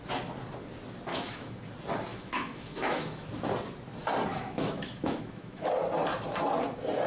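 Oil painting brush working paint on the canvas and palette: a run of short, irregular scrubbing and tapping strokes, some sharper than others.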